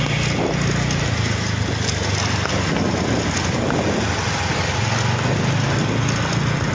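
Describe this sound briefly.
Motor vehicle engine running steadily at low speed close to the microphone, with road noise, a low even hum that holds throughout.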